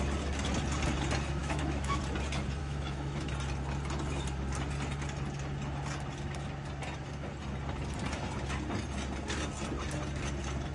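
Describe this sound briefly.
Hitachi mini excavator's diesel engine running steadily as it works its boom and bucket, with many sharp clicks and rattles over the engine hum.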